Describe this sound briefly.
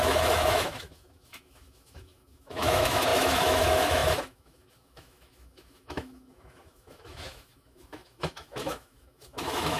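Sewing machine stitching a zipper onto leatherette in stop-start runs.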